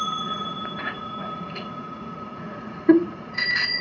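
A desk service bell struck once, ringing clearly and slowly fading. About three and a half seconds in, after a short knock, a second bell with a higher ring is struck.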